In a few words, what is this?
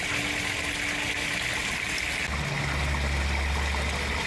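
water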